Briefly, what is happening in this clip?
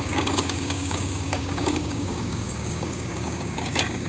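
Backhoe loader's diesel engine running steadily with a low drone, with a few short sharp knocks scattered through it.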